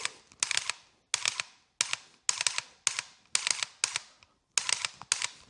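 Dry-fire trigger clicks from an AR pistol fitted with a Mantis Blackbeard, which resets the trigger after every pull so the rifle can be snapped again at once. About a dozen sharp clicks over six seconds, mostly in quick pairs with short pauses between, as the shooter moves from target to target.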